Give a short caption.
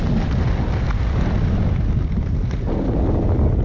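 Wind buffeting the microphone, a loud steady low rush. Swishes higher up come and go over it.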